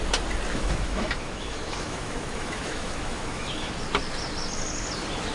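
Woodland ambience with birds and insects calling, broken by three sharp clicks.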